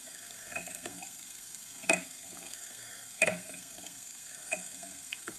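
Scattered light clicks and taps of hands and fly-tying tools at the vise as dubbing is wound onto the hook, a few a second at most, the sharpest about one and a half seconds in and again about three seconds in.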